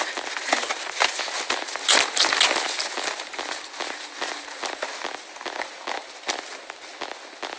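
Steps crunching through snow in an uneven run of short, crisp crackles, with three sharper, louder cracks about one and a half seconds in.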